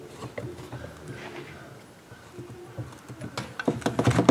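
Light metallic clicks and taps of a T-handle driver and screws against the cylinder of a Stihl MS 391 chainsaw engine as the cylinder screws are run in by hand. Only faint handling sounds at first, then from about three and a half seconds in the clicks come quicker and louder.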